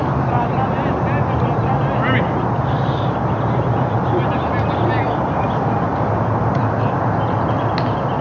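Outdoor ballpark ambience: background crowd voices over a steady low hum, with scattered short high chirps.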